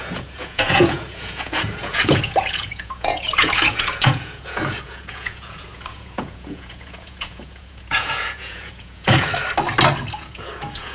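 Water splashing and dripping in a wooden bucket as a man washes with his hands, in irregular splashes with small knocks, the loudest splashes near the end.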